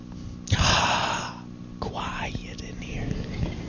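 A man whispering close to a headset microphone: a loud breathy sound about a second in, then quieter whispered sounds, over a steady low hum.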